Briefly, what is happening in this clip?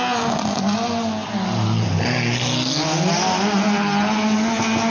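Peugeot 106 competition car's engine running hard at high revs through a cone slalom.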